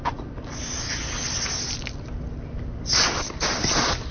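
Garden hose pistol-grip spray nozzle squeezed to rinse hands: one spray of hissing water lasting over a second, then two shorter sprays about a second later, near the end.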